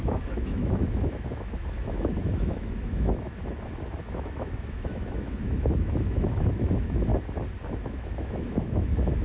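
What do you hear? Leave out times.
Wind buffeting the microphone over the rumble of a vehicle driving at road speed, swelling and easing unevenly.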